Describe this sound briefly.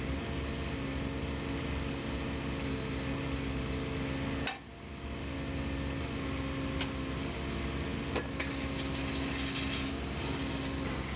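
Diesel engine of a Bobcat 323J mini excavator running steadily.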